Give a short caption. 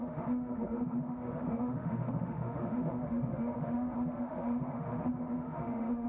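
Engine-driven high-pressure drain jetter running steadily under load as it blasts water through a blocked sewer line, with a strong steady hum.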